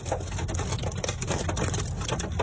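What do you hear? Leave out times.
Rain and hail pelting the roof and windshield of a Ford Mustang, heard from inside the car: a dense patter of many sharp hits over a steady low rumble.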